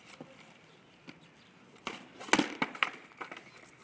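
Skateboard ollie attempt on asphalt: a wooden board's tail snaps on the road about two seconds in, then the board lands hard and clatters with a few more knocks as the rider comes off it.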